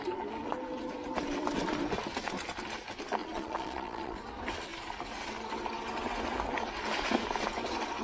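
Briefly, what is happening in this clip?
E-bike drive motor whining under power.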